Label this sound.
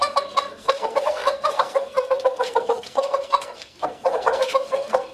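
chicken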